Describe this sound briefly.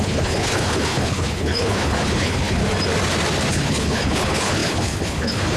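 CSX rapid-discharge coal hopper cars rolling past: a loud, steady rumble of steel wheels on rail with a repeating clatter as the wheelsets pass over the rail joints.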